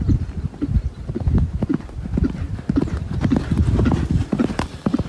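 Hoofbeats of a horse running on a sandy dirt track: a faint, quick run of dull thuds, about three to four a second.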